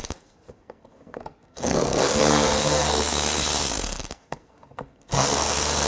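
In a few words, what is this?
electric ratchet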